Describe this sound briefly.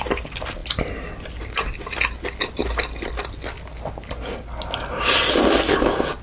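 A person eating close to the microphone: wet chewing and smacking with occasional louder slurps, from bulgogi hot pot with glass noodles and kimchi.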